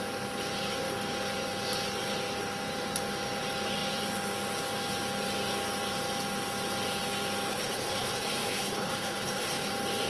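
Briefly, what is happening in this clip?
Film projector running, a steady mechanical whir with a constant hum and hiss.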